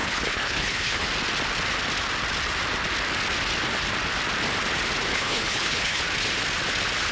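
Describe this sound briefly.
Steady road and wind noise of a moving car, an even hiss that holds level without a break.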